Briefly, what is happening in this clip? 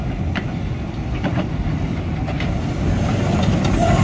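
891 mm narrow-gauge steam train passing slowly, steam hissing, with a steady run of clicks and clanks from its wheels and carriages.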